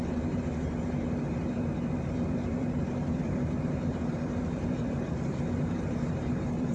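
Steady industrial machinery hum: a dense, even low rumble with one constant low tone running through it.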